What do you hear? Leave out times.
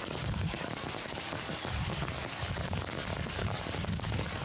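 Steady rain falling on forest leaves, an even, unbroken hiss.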